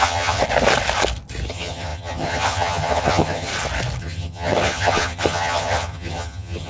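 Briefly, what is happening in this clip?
A bowl of carp groundbait mix (small fishing pellets, salted hemp seed and sweet corn) being stirred together: a continuous crunchy, rattling rustle that pauses briefly now and then, ending in a few separate clicks.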